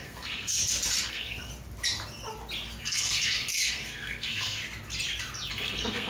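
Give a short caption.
A flock of Aseel chickens squawking and clucking now and then, among frequent short, sharp taps and rustles as the birds move and peck about.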